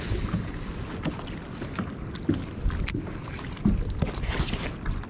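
Low rumble of wind on the microphone and water moving against a fishing boat, with a few light knocks and one sharp click about two and a half seconds in.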